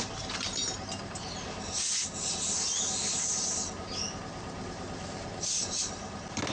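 Compressed-air blow gun giving three hissing bursts to blow loose sand off a greensand mould, the middle burst the longest, with a few sharp clicks between. A steady machine hum runs underneath.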